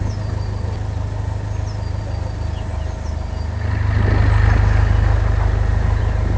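Narrowboat's diesel engine running steadily as the boat cruises, a low even hum. It grows louder about three and a half seconds in as the boat passes under a stone bridge arch.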